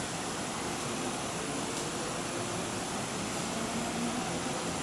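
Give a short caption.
A steady low hum.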